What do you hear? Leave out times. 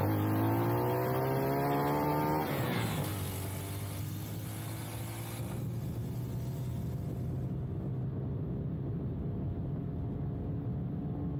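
Small motorcycle engine revving up, its pitch rising.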